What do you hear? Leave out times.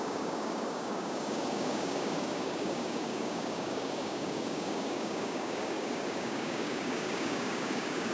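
Ocean surf breaking and washing up over the sand in a steady rush, with wind on the microphone.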